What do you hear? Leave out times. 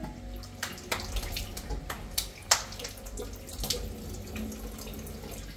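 Water running and splashing.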